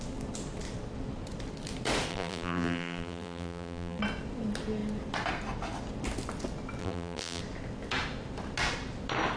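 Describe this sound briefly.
Shell of a whole steamed red king crab cracking and snapping as its legs are twisted and pulled off the body by hand: a string of sharp, separate cracks.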